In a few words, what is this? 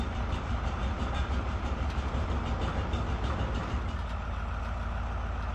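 tractor engine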